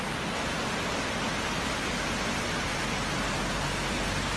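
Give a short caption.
Muddy floodwater rushing through a channel in a flash flood: a loud, steady, unbroken rush of water.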